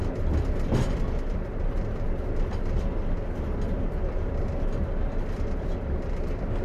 Somewhere between Tashkent and Bukhara, Uzbekistan - Night train
the night train!